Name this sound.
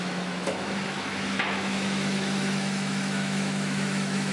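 diesel engine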